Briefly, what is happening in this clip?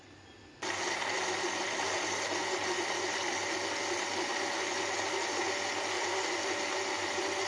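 Electric blender grinding tomatoes, onions, garlic, ginger and yogurt into a paste.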